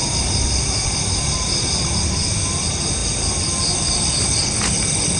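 Night chorus of crickets and other insects: several steady, high, unbroken trills over a low rumble.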